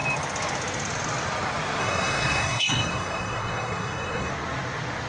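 Street traffic ambience, a steady hum of road noise, with one short, loud horn toot about two and a half seconds in.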